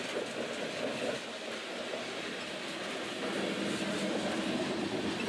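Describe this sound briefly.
Freight train cars, including tank cars, rolling past on steel wheels, clattering steadily over the rail joints.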